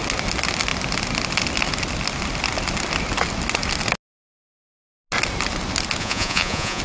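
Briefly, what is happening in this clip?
Wood fire burning with a steady hiss and frequent sharp crackles and pops.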